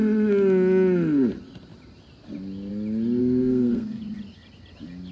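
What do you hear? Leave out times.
Young Angus bull bellowing.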